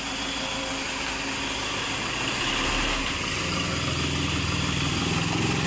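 Car engine and road noise while driving, a steady rumble that grows louder about halfway through.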